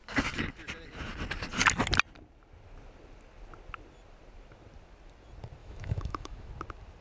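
Splashing and handling noise on a camera as it goes into the water, loud for about two and a half seconds. It then cuts off suddenly to a muffled underwater hush with a few faint ticks and a low swell of water movement near the end.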